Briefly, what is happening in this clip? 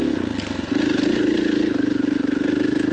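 KTM enduro dirt bike's engine running along a rough dirt trail, its note rising and falling with the throttle, with clatter and knocks from the bike over the ground. The clutch is hot and dragging a little, so the bike is not accelerating well.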